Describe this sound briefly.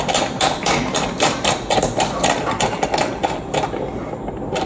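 Rapid, irregular clicking from the handle of a rear sight pusher tool being worked to drive a pistol's rear sight across the slide's dovetail.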